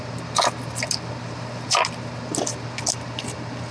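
Plastic fork scraping thick gel medium across a paper stencil: a series of short, irregular scraping strokes, the loudest about two seconds in.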